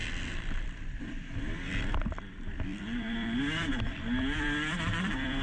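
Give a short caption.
Motocross dirt bike engine heard from an onboard GoPro, its pitch climbing and dropping again and again as the throttle is opened and closed, with heavy wind and track noise on the microphone.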